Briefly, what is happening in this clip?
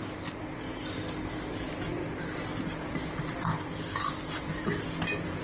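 Hands kneading a stiff flour-and-semolina dough in a stainless steel dish. There are soft, irregular knocks and scrapes of the dough and knuckles against the metal, with a few sharper taps.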